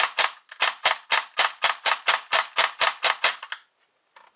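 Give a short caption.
KWC Mini UZI CO2 airsoft submachine gun firing on full auto.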